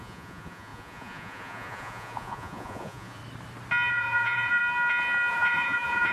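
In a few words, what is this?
crossing bell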